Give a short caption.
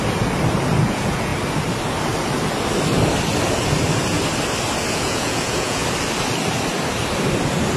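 Muddy floodwater rushing in a torrent over a road: a steady, unbroken rush of water.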